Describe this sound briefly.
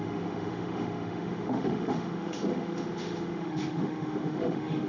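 A steady mechanical hum from a running motor in the workshop.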